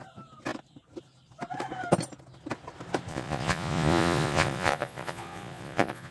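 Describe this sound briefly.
Irregular clicks and knocks of a screwdriver and metal parts as the gear shift lever assembly of a Suzuki Carry is worked loose and removed, over a steady low hum.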